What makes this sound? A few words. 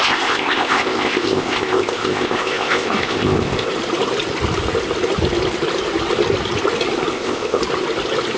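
stream water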